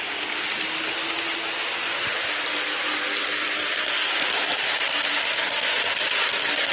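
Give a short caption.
Model electric trains running on sectional track: a steady, dense clicking of small wheels over the rail joints, with a faint wavering motor tone underneath.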